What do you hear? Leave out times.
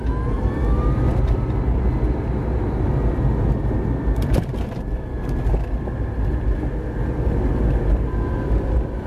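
Road and tyre rumble inside the cabin of a Mazda RX-8 converted to a Nissan Leaf electric motor.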